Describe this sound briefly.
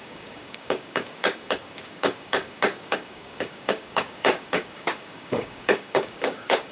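A child's toy hammer tapping small nails through coloured shapes into a hammering-game board.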